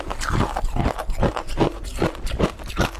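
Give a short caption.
Close-miked biting and chewing of packed shaved ice soaked in passion fruit juice.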